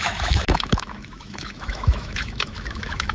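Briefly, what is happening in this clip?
Shallow river water splashing and trickling around people wading through it, with many short splashes scattered throughout.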